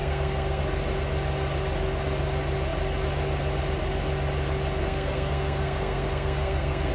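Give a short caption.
Loud fan in the passenger saloon of an Alexander Dennis Enviro200 bus: an unchanging rushing drone with a steady mid-pitched whine, over the low hum of the bus running.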